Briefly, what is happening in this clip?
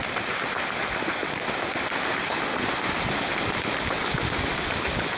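Footsteps crunching on a trail of dry fallen leaves and gravel, a close, irregular run of crackles and clicks.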